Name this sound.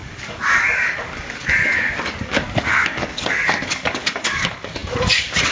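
crow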